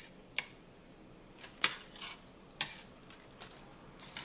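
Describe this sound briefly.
A handful of sharp clacks of a kitchen knife against a granite cutting board.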